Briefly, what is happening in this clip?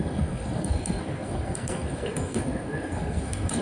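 Computer mouse clicking: a string of sharp, irregular clicks, some in quick pairs, over a faint steady hiss.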